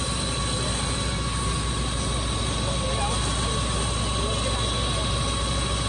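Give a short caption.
A fire engine's pump running steadily, a loud low drone with a constant high whine, mixed with the hiss of a hose jet spraying water onto a burning car.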